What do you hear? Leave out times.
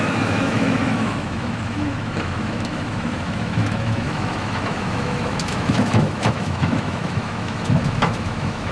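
Diesel engines of a Cat telehandler and a John Deere tractor running hard while manure is loaded into a spreader.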